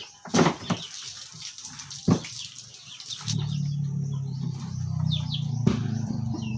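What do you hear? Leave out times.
Small birds chirping with short falling chirps, over scattered knocks and slaps as a carcass is handled on a wooden table.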